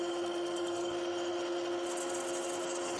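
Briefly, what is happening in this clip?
A power tool running steadily: a constant hum over a rough noise.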